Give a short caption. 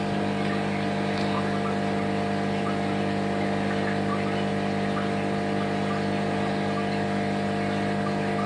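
Aquarium air pump and filter humming steadily, with a many-pitched electrical drone under a faint even hiss of rising bubbles.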